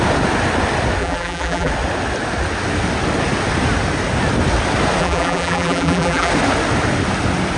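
Steady beach ambience: surf washing on the shore, with wind on the microphone.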